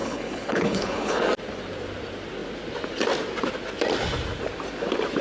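Sharp pops of a tennis ball struck by rackets on a grass court: two hits about a second apart near the start, then two more a little under a second apart in the second half.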